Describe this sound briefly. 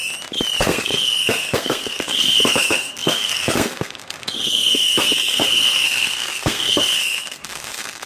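Firework battery firing a rapid string of whistling shots: many overlapping whistles that each slide down in pitch, among sharp pops and crackles.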